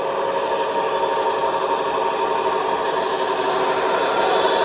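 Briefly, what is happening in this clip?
H0-scale Liliput BR 704 tower railcar model with an ESU sound decoder, its small speaker playing a running diesel railcar engine over the hum and rumble of the model running on the track.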